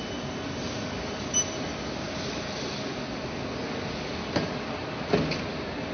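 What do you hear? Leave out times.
Powered roller conveyor line running with a steady rumble as plastic totes roll along it, with scattered knocks and clunks of totes on the rollers and stops.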